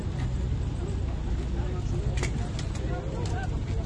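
A steady low engine idle under the indistinct talk of a crowd of bystanders, with a few short clicks about two and a half seconds in.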